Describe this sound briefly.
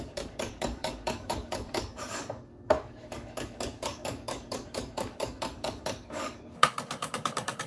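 Kitchen knife chopping rhubarb stalks into thin slices on a plastic cutting board.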